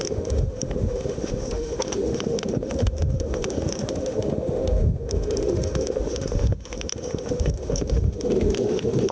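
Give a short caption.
Muffled underwater noise picked up by a submerged camera: water gurgling and sloshing over a steady low rumble, swelling and ebbing.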